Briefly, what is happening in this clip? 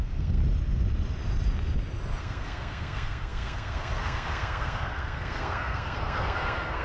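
Avro RJ100 (BAe 146 family) four-engined turbofan airliner touching down and rolling out on the runway.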